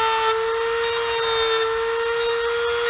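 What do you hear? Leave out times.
Dremel rotary tool running at a steady high whine while cutting away plastic steering-wheel trim.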